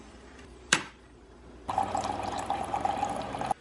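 Single-serve pod coffee maker: a sharp click about a second in, then about two seconds of steady hissing as coffee pours into a cup, cutting off suddenly near the end.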